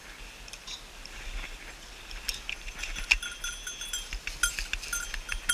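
Bell on a hunting setter's collar clanking in irregular strikes as the dog moves, each strike ringing briefly; they come thicker and louder from about two seconds in.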